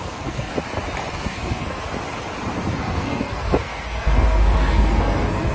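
A BART commuter train running along the track at the station, a steady rail hiss and rumble. Wind buffets the microphone from about three and a half seconds in.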